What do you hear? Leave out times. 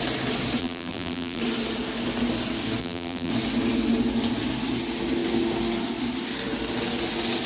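N-scale model train running fast on its track, the small electric motor of the BB304 model locomotive whirring with a steady hum under a higher hiss of wheels rolling on the rails. The controller is turned up to speed 7 of a maximum 10.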